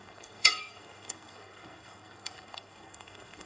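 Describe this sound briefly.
Murukku deep-frying in a pot of hot oil: a steady sizzle.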